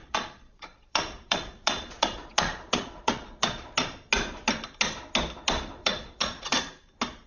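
Repeated sharp taps, about three a second, driving a long screwdriver used as a punch to knock the old pedal hinge rod out of a KingSong KS18XL electric unicycle pedal. Each tap has a short metallic ring.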